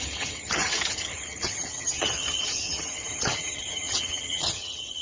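A machete striking dry branches: about seven sharp blows at uneven intervals, the loudest right at the start and about half a second in. Insects drone steadily and high-pitched behind them.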